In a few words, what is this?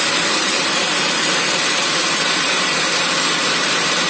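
citrus juicer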